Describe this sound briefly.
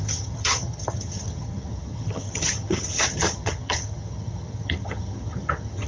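Handling noise from working a vinyl stencil transfer and its peeled-off backing sheet.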